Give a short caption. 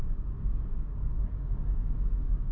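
Car driving on a town road.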